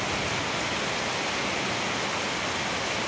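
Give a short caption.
Heavy rain pouring down steadily onto leaves and the roof overhead, with water streaming off the roof edge, as one even, unbroken rush.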